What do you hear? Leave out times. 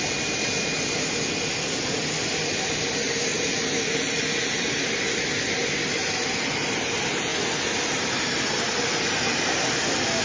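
EVA spiral hose extrusion line running: a steady, even rush of machine noise with a thin, constant high whine through it.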